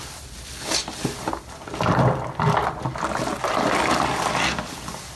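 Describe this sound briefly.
Wet foam sponge full of shaving cream lather squeezed and kneaded by hand, giving irregular squishing and squelching.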